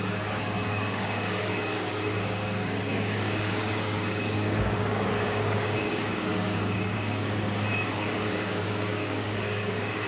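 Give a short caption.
Sebo X4 upright vacuum cleaner running steadily over carpet, its motor giving a constant high whine over a low hum.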